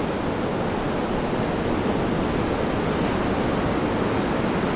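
Storm surf breaking and washing onto a sand beach: a steady, even rush of noise.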